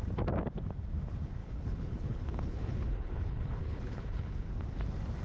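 Wind rumbling on a body-mounted action camera's microphone while skiing downhill at speed, with the hiss of skis sliding over packed snow, briefly louder and brighter about half a second in. The sound drops out for an instant just before the end.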